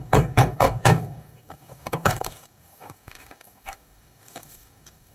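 The access cover of a Fujitsu mini-split outdoor unit being pulled off by hand: a quick run of sharp clicks and knocks in the first second, a few more about two seconds in, then faint handling ticks.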